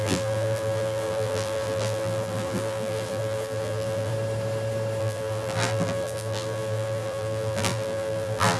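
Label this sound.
metal parts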